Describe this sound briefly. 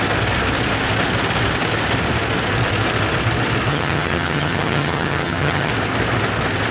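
Hail and heavy rain beating on a moving car's roof and windshield, heard from inside the cabin as a steady, dense hiss. A low hum from the car runs underneath.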